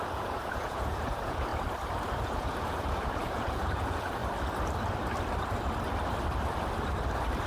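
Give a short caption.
River current flowing over and around rocks: a steady, low rushing with a deep rumble underneath.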